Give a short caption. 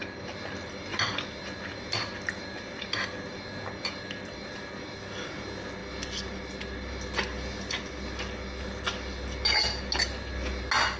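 Metal fork clinking and scraping against a plate of noodles in scattered sharp clicks.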